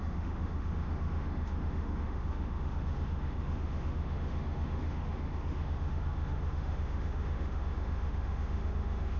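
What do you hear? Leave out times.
DAF CF85.410 tipper truck's diesel engine running steadily at idle.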